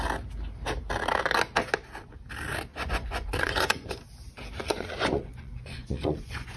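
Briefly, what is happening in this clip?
Scissors snipping short slits into thick white cardstock along its score lines, a run of irregular cuts with the sheet rubbing and scraping as it is handled between them.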